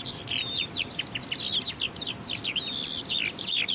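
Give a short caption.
Skylarks singing just after taking off.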